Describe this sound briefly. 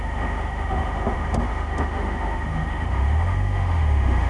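Vehicle driving slowly on a dirt road, heard from inside the cabin.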